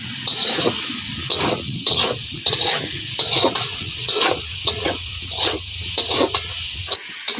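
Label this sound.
stirring food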